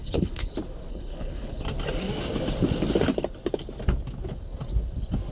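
Inside a stopped Buick Rendezvous: the engine idling as a low rumble under a steady hiss, with scattered small clicks and knocks at irregular times.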